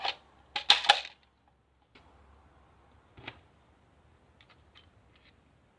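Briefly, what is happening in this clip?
Small hard parts of an airsoft rifle being handled: a few sharp clicks.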